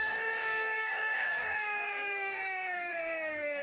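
A football commentator's single long goal shout, held on one call, its pitch slowly sinking toward the end.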